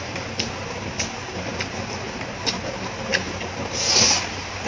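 Close-up mouth sounds of eating yellow noodles: chewing with several short wet smacking clicks, then a slurp as a mouthful of noodles is sucked in about four seconds in.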